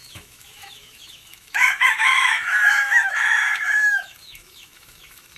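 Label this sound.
rooster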